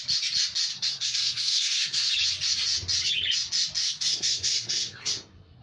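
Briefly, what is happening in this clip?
Budgerigars calling inside a clay nesting pot.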